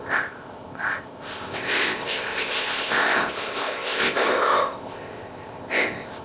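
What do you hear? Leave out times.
A young man breathing and sniffing in short, sharp breaths.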